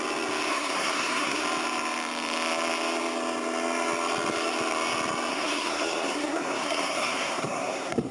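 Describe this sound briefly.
Paramotor engine and propeller running at high power during the takeoff run and climb.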